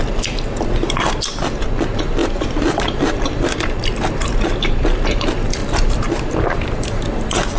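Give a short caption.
Close-miked chewing and biting of cooked octopus: steady wet mouth smacks with many small clicks.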